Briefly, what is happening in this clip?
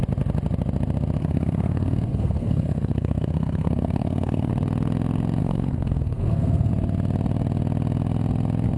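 Kawasaki Vulcan Voyager 1700's V-twin engine under way with the bike in motion.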